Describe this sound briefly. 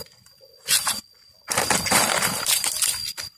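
Rustling and scraping as a cat shifts and gets up on a woven bamboo tray scattered with dried cacao beans.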